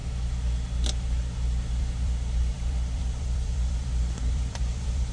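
A steady low rumble of running machinery, with a single sharp click about a second in and two faint ticks near the end.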